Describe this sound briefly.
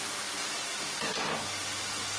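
Diced mushrooms and vegan bacon frying in a pan with a steady sizzle.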